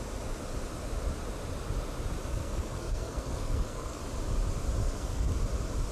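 Wind buffeting the GoPro microphone as a gusting low rumble, over a steady rushing hiss.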